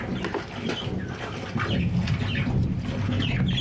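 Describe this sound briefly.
Fisher & Paykel top-loading washing machine agitating a wash load: water and clothes sloshing irregularly around the agitator over a low motor hum.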